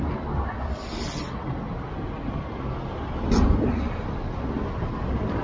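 Low rumble of a moving fat bike's tyres on the pavement and wind on the handlebar-mounted camera, with a brief high hiss about a second in and a knock about three and a half seconds in.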